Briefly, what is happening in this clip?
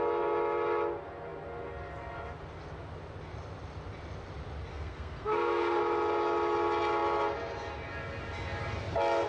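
An Amtrak diesel locomotive's multi-tone horn sounds four blasts, long, long, short, long, the grade-crossing signal, over the low rumble of its engine. The last blast drops slightly in pitch as the train passes.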